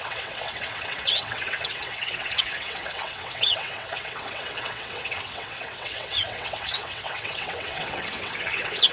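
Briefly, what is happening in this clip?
Scarlet-headed flowerpecker (kemade) calling actively: a busy run of thin, high chirps and short downward-sliding notes, over a steady background hiss.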